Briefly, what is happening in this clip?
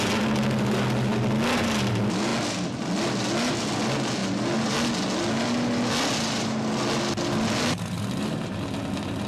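The V8 engines of two vintage Chevrolet Corvette race cars, a 1968 L88 and a 1969 competition car, revving while parked, pitch rising and falling over and over.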